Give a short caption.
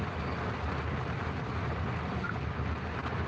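Steady low rumble of a vehicle's engine and running noise, heard from inside the passenger cabin of a public utility vehicle.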